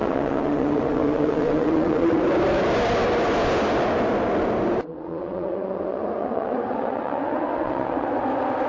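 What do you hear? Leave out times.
Lamborghini Huracan LP580-2's V10 through a Fi valved catback exhaust, pulling hard with the engine note rising steadily in pitch.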